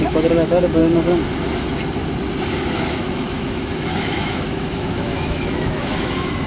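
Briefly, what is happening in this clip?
A steady low hum of a running engine.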